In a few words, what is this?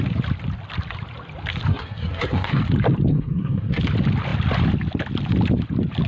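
wind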